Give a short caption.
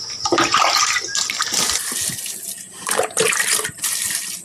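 Water being poured onto potted plants, splashing unevenly onto leaves and soil.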